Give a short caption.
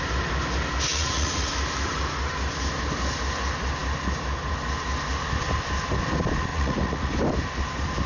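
GE AC4400CW diesel locomotive standing and idling with a steady, pulsing low rumble.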